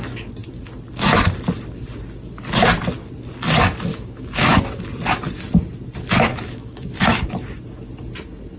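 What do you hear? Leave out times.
Hands in a thin plastic glove mixing seasoned greens in a bowl.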